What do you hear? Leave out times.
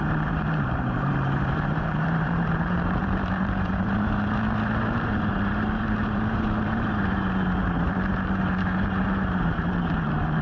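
Dirt bike engine running continuously while being ridden, its pitch rising and falling gently with the throttle.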